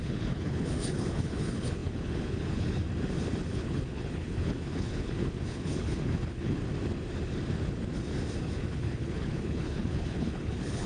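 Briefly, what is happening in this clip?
Wind rushing over the microphone of a touring motorcycle riding at road speed, a steady low rush with the bike's engine and road noise underneath.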